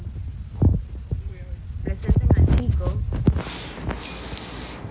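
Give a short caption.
A phone microphone covered and handled by a hand: a dull low rumble with repeated knocks and rubbing, while voices come through only faintly and muffled.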